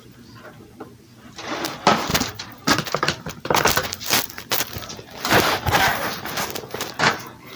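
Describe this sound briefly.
Plastic toy wrestling ring being handled and fitted together: irregular clicks, knocks and clatters of the plastic posts and ring, coming in clusters with quieter gaps between. Indistinct low muttering runs along with the handling.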